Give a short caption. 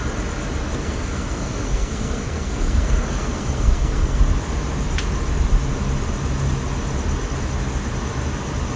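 Steady low rumble with a faint hiss: background noise with no distinct event.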